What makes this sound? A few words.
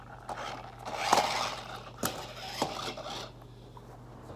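toy car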